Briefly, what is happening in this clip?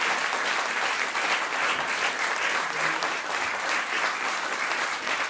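Audience applauding.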